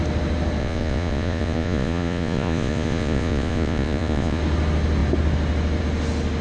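Boat engine running steadily with a low, even hum and a faint constant whine. A single light knock about three-quarters of the way through.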